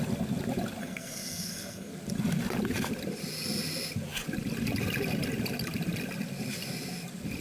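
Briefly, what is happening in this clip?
Scuba diver breathing through a demand regulator underwater.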